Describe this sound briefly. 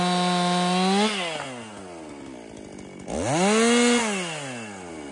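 Stihl MS261C two-stroke chainsaw with a 0.325-pitch chain cutting a log at full throttle.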